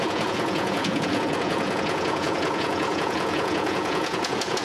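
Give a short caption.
Maggot shaker machine running: a steady, fast mechanical rattle of the vibrating sieve tray as maggots and sawdust pour through it, shaking the sawdust out of the bait.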